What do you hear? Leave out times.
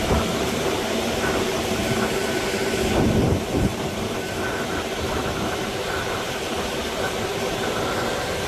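Heavy road-construction machinery engine running steadily.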